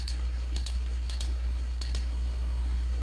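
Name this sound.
mouse click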